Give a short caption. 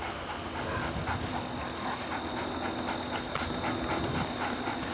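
Police dogs panting during a search, over a steady high-pitched tone and a low steady hum.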